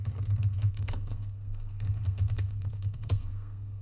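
Fast typing on a computer keyboard, a quick run of key clicks that ends with a last sharper click about three and a half seconds in. A steady low hum runs underneath.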